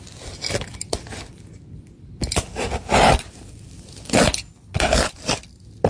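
A box being torn open: irregular ripping and crunching noises of different lengths, with handling noise in between and the loudest rip about halfway through.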